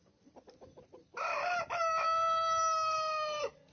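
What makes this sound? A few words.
rooster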